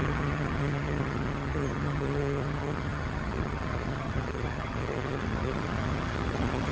Rednal, Birmingham, UK - Lickey Hills (outside)
Recorded at a bus stop not far from Lickey Hills Country Park with a Zoom H4N.